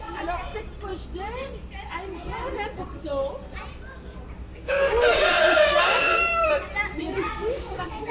Quartier du Biéreau, Ottignies-Louvain-la-Neuve, Belgique - Children course
On the "place des sciences", a professor is giving a course about hens and roosters to very young children. The area is very noisy due to works.